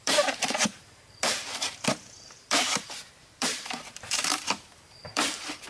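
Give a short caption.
Hand saw cutting through a green bamboo pole in fast, even strokes.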